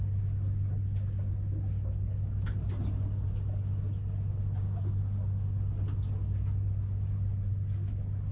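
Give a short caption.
A loud, steady low hum with a few faint clicks scattered through it.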